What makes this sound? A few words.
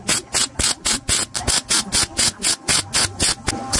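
MIG welder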